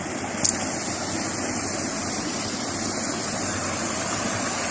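Steady rush of river water pouring over a small rock weir in a low cascade, with one brief click less than a second in.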